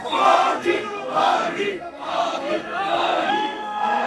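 A large crowd shouting and chanting together, many voices surging in repeated loud bursts about a second apart.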